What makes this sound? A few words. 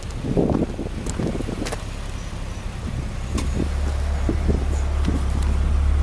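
car engine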